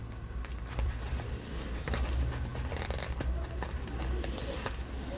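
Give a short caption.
Paper rustling and crinkling as a printed kit sheet is bent and handled, with soft scattered clicks as small cut-out pieces are picked from it.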